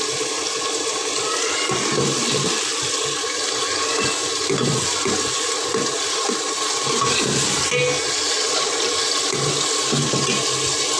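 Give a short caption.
Chopped tomatoes and onions sizzling in hot ghee in an aluminium pot, with a steel ladle stirring and knocking against the pot.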